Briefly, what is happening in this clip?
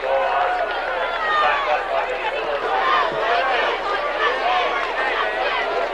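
Football crowd in the stands, many voices shouting and calling out over one another.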